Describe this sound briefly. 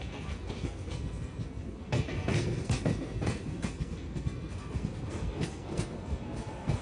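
Wheels of a passenger express train running at speed, heard from an open coach door: a steady rumble with clickety-clack as the wheels strike rail joints.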